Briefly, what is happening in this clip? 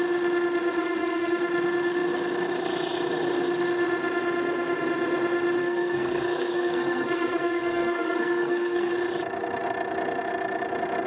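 Makita 9820 electric water-stone sharpener running with a steady hum while a chisel's bevel is ground freehand on its turning wheel. The tone shifts abruptly a few times.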